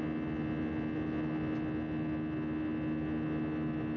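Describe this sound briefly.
Airbus A320's engines and airflow heard inside the cabin over the wing while the airliner climbs after takeoff. A loud, steady drone with a strong low hum and fixed higher tones that do not change.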